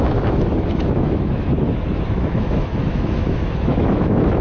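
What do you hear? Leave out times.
Wind buffeting the microphone of a handlebar-mounted action camera on a moving mountain bike, a loud, steady rushing throughout.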